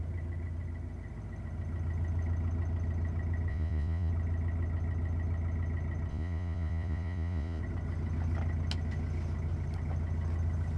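Narrowboat's inboard diesel engine running steadily under way, a deep even drone with a faint steady whine above it; it grows a little louder about one and a half seconds in.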